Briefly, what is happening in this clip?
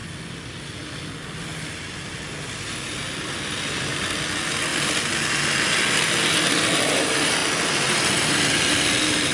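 Electric RC drift car (D-Like RE-R Hybrid chassis) running and sliding on asphalt, a hiss of tyres scrubbing across the pavement.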